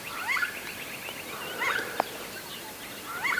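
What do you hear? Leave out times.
Birds calling.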